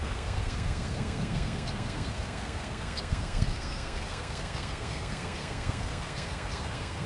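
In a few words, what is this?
bird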